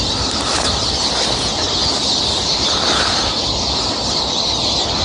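A flock of siskins twittering up in the trees: a faint, steady, high-pitched chatter, with a small click about half a second in.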